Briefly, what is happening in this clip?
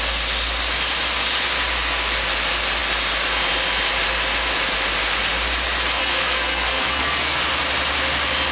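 T5 mobile soil screener running steadily, its diesel engine and screening machinery making a continuous mechanical din.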